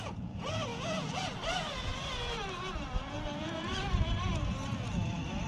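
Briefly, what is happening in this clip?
Electric motor and gear whine of a scale RC rock-crawler truck, rising and falling in pitch with the throttle as it crawls over rocks. Low bumps and rumbles come through underneath.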